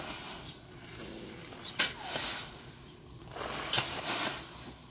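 A shovel scooping and turning over a pile of granular fertilizer on a plastic tarp: a sharp scrape of the blade three times, about two seconds apart, each followed by the hiss of granules sliding and pouring off.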